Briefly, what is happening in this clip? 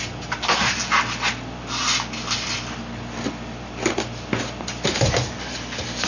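Scattered rustles and small knocks of someone moving about and handling things.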